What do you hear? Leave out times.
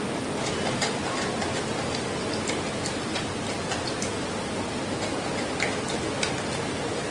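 A monkey chewing a crunchy biscuit: small irregular crisp clicks over a steady hiss.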